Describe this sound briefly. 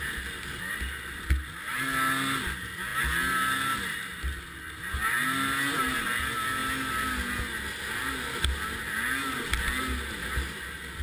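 Racing snowmobile engine revving up and falling back over and over as the sled accelerates and slows through the course, with repeated low thumps.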